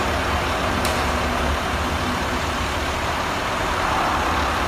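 Steady low rumble with an even hiss over it, unchanging, with no distinct event standing out.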